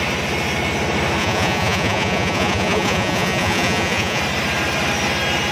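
Band sawmill running and cutting lengthwise through an acacia log: a steady hissing saw noise over the machinery's drone, with a fast, even low pulse underneath.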